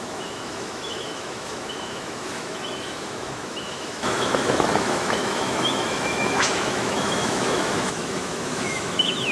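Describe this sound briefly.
Outdoor bush ambience beside a creek: birds calling, with rows of short high chirps and a few gliding calls.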